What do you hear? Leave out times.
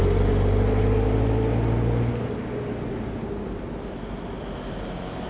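Street traffic: a minibus and cars driving past on an asphalt road, engines and tyres swelling and fading as each vehicle passes.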